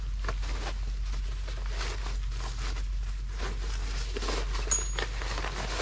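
Irregular patter of raindrops on tent fabric, over a steady low hum.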